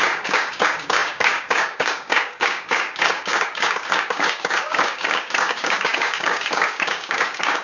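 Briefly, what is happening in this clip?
A small audience applauding, a dense patter of many hands clapping.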